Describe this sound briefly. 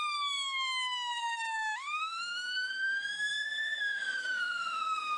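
Emergency vehicle siren.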